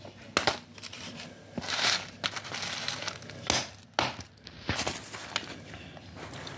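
A hammer striking pieces of dry grey clay on a plastic sheet: several sharp knocks and cracking snaps as the brittle, crunchy clay breaks, with the plastic sheet crinkling between blows.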